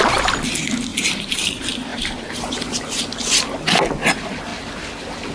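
Kitchen knife cutting through a lemon onto a wooden board: soft squishing cuts with one sharp knock of the blade on the board about three and a half seconds in.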